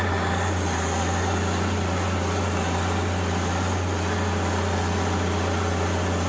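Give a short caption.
John Deere 595D wheeled excavator's diesel engine running under working load as it swings and loads the truck, a deep steady hum.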